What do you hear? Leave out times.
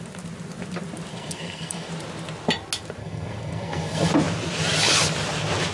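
A freshly lit tiny steel wood stove.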